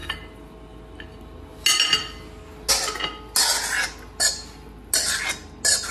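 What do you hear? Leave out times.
A metal spoon scraping and tapping against a wok and a stainless steel ring mould as fried rice is spooned out and pressed into the mould.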